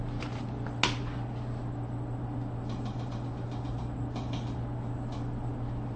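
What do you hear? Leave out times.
A steady low hum with three short, sharp knocks of things being handled.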